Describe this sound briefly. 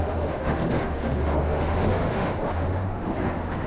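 Motorcycle engine running at low speed while a heavy army truck drives past close alongside.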